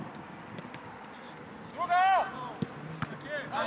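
Players shouting on a football pitch: one loud, high-pitched shout about two seconds in, and more shouting near the end. A few short sharp knocks are heard in between.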